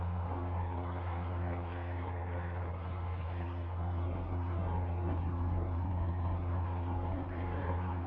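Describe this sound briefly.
Robinson R22 Beta II helicopter hovering just above the grass, its rotor and four-cylinder Lycoming piston engine running steadily with a strong deep hum.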